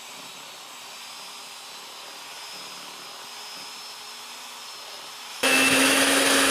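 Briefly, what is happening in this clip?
Electric hand mixer beating cake batter in a glass bowl. It is faint for the first two-thirds.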